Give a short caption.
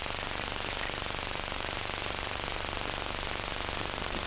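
Steady hiss and static of an old film soundtrack.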